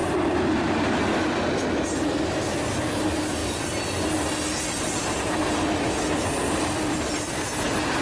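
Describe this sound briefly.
A long freight train of container flatcars and tank cars rolling past: steel wheels rumbling and clicking over the rails, with a steady wheel squeal.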